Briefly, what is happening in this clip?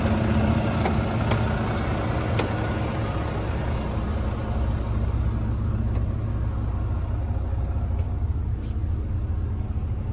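Volvo FM 300 garbage truck's diesel engine idling with a steady low hum. It grows louder for a while.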